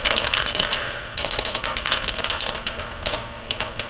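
Typing on a computer keyboard: a fast, uneven run of key clicks.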